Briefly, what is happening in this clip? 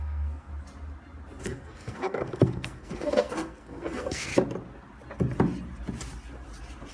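Cardboard shoebox being handled by hand.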